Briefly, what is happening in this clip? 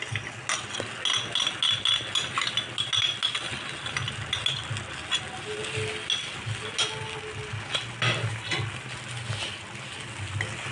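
A cooking utensil stirring vegetables and coconut milk in a wok on the stove.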